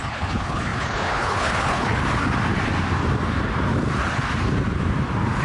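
Jet engines of a narrowbody twin-engine airliner on short final, a rushing noise that grows louder about one and a half seconds in as the aircraft nears the runway, under gusty wind buffeting the microphone.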